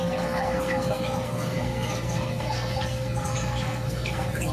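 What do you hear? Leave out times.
Aquarium water trickling and dripping steadily over a constant motor hum from the tank's running equipment.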